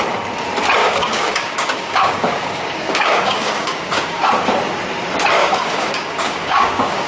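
Liquid film sachet packing machine running, with a sharp mechanical clack about once a second as it cycles through sealing and cutting off each sachet, and lighter clicks between the strokes.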